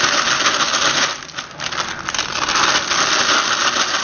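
Plastic bag of chocolate chips being shaken out over a glass bowl: the bag rustles and crackles while chips drop and click into the bowl. There is a short lull about one and a half seconds in.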